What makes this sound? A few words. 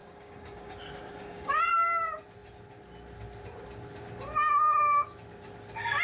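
cat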